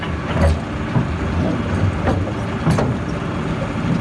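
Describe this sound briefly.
Diesel engines of construction machines, a skid-steer loader and backhoe loaders, running steadily.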